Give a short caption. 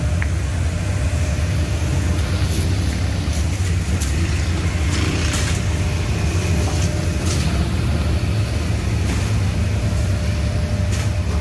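Steady low rumble of street traffic and machinery around a roadside food stall, with a few sharp metallic clinks and knocks now and then.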